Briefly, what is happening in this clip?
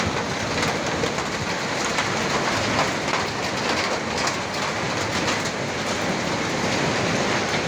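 Heavy rain pouring steadily onto a street, a dense even hiss with many sharp ticks of drops striking close by.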